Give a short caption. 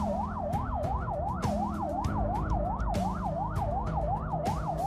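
Emergency vehicle siren sounding.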